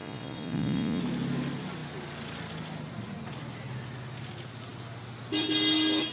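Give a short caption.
Vehicle engine running.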